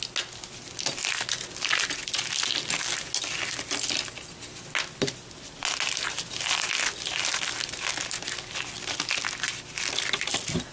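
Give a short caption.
Blocks of gym chalk crushed and crumbled between the fingers: an irregular run of dry crackling and crunching with sharp snaps, pausing briefly now and then.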